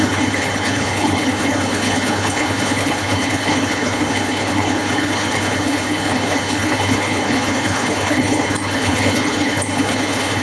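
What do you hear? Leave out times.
Milling machine running a 60-degree dovetail cutter through a steady cut along a model lathe saddle, a continuous motor-and-spindle hum with the grind of the cut.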